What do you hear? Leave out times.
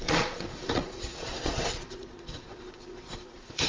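Plastic embroidery hoop being taken apart to free the stitched block.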